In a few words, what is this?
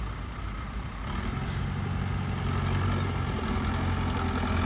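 construction machinery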